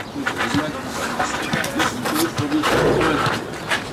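Distant shouting and calling voices of players on an outdoor football pitch, with a few short sharp knocks and a louder rough burst about three seconds in.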